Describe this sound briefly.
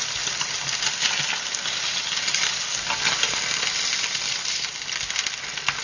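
A few light knocks and taps.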